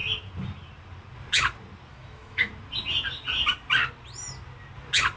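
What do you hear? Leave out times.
Red-whiskered bulbul calling in its aggressive 'fighting voice'.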